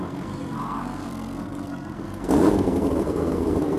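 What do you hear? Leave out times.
Suzuki-bodied Pro Street drag bike's engine running at a low, steady idle.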